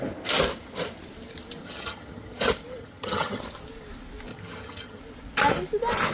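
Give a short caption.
A shovel blade striking and scraping into dry, stony earth.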